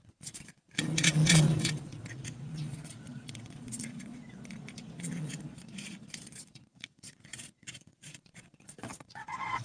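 Hands handling a small popsicle-stick and bamboo-skewer craft boat: scattered clicks, scrapes and rustles of wood against wood and cardboard, loudest about one to one and a half seconds in.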